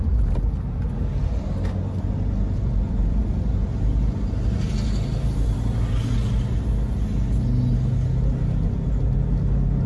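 Steady low road and engine rumble of a car being driven, heard from inside the cabin. It cuts off abruptly about a second before the end.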